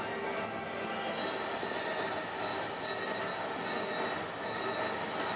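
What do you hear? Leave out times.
A multi-jet lagoon fountain show: a steady rush of spraying water mixed with long, held tones from the show's loudspeakers, steady and loud throughout.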